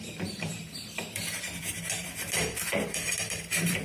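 Knife cutting limes on a stainless steel plate: a run of sharp knocks and clinks as the blade goes through the fruit and strikes the metal plate.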